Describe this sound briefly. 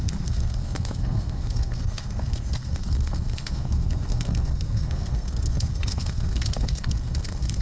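Wood fire in a fireplace, the logs crackling and popping irregularly over a steady low rumble.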